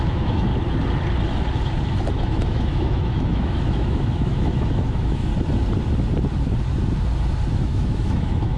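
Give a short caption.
Steady wind noise buffeting the microphone of a camera mounted on a road bike riding at speed, a constant low rumble and rush.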